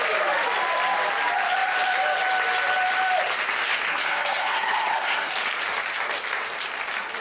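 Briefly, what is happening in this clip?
Club audience applauding and cheering.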